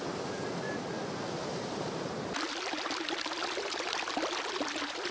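Steady background noise with no clear source, which cuts abruptly about two and a half seconds in to a thinner, crackling hiss with scattered clicks.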